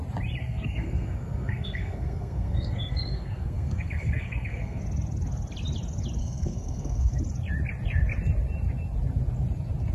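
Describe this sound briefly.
Several songbirds chirping and singing in short phrases throughout, over a low steady rumble of outdoor noise.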